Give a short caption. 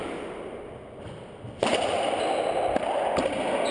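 Racquetball being played in an enclosed court: sharp hits of the ball off racquets, walls and the hardwood floor, repeated irregularly, each ringing with the court's echo.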